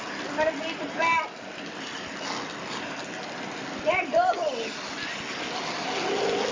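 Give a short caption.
Indistinct voices of people talking and calling out.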